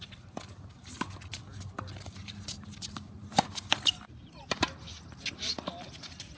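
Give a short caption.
Tennis balls struck by rackets and bouncing on an outdoor hard court: sharp pops at irregular intervals, several rallies at once, with faint voices behind.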